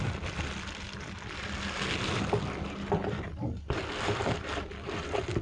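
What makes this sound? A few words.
bubble wrap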